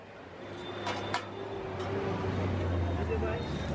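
Street-stall ambience: indistinct background voices over a steady low rumble, with two sharp clinks about a second in.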